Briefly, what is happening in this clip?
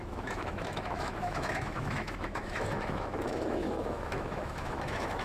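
Snow crunching under boots and tyres, with scattered knocks and clatter, as a motorcycle is wheeled down metal loading ramps off a pickup onto snow.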